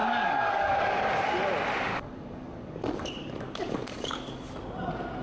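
A drawn-out shout from a table tennis player over crowd noise, cut off abruptly about two seconds in. Then come a few sharp clicks of a table tennis ball on bat and table.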